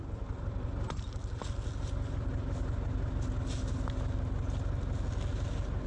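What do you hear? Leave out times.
Small tractor engine idling steadily while rocks are thrown into its steel trailer, landing several times with heavy thuds and scrapes. A few lighter, sharp knocks come in between.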